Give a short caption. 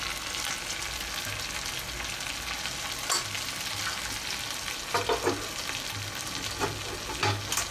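Chopped onions, tomatoes and green chillies sizzling in oil in a kadai, stirred and scraped with a metal spatula that clinks sharply against the pan now and then.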